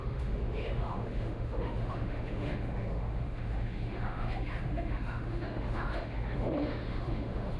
Yangpu District - In the fast-food restaurant
In the fast-food restaurant（KFC）, Binaural recording, Zoom H6+ Soundman OKM II